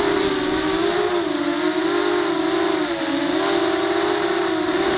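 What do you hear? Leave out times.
Four DYS BE1806-2300KV brushless motors spinning 5-inch KingKong 5040 bullnose props on a ZMR250 racing quadcopter, whining loudly in flight. The pitch rises and falls constantly with the throttle.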